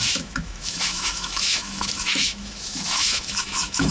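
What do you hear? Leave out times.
Damp laundry being pulled out of a front-loading washing machine drum: fabric rustling and rubbing in irregular bursts.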